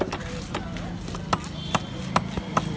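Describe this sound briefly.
Scales being scraped off a large bhetki (barramundi), heard as a run of sharp, irregular clicks and scrapes.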